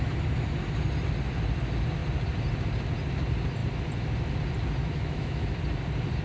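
Semi truck's diesel engine running at highway speed, heard from inside the cab as a loud, steady low drone.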